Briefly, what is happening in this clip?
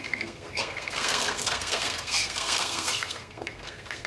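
Light kitchen clatter: scattered clicks and clinks of a spoon against a bowl and dishes being handled.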